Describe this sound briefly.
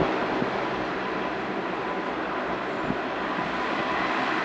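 The four Allison T56 turboprop engines of a US Navy P-3 Orion run as the aircraft rolls along the runway, a propeller drone under a steady turbine whine.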